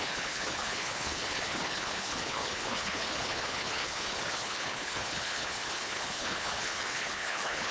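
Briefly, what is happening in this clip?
Hypertherm MaxPro200 plasma torch on a CNC table cutting 25 mm Hardox steel plate at 200 amps: the arc and gas jet blasting through the plate with a loud, steady hiss.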